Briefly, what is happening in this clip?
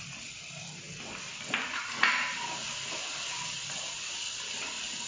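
Chopped onions sizzling in hot oil in a stainless steel kadhai as a wooden spatula stirs them.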